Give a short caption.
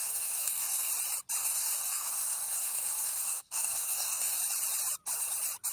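Greater coucal nestlings hissing loudly and steadily. The hiss breaks off briefly, more and more often.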